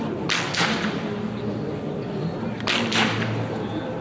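Two blank pistol shots about two and a half seconds apart. Each is a sharp crack followed a quarter second later by an echo. This is the gun-sureness test during the heeling exercise of an IPO obedience routine, where the dog must keep heeling unbothered.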